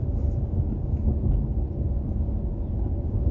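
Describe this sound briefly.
Car driving in traffic, heard from inside the cabin through a dash recorder: a steady low rumble of engine and tyres whose pitch shifts as the car slows and moves off.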